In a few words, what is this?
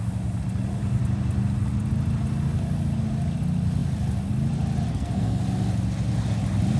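ATV engine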